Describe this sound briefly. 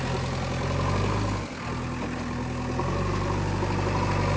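Diesel engine of a JCB 3DX backhoe loader running as its front loader bucket works soil.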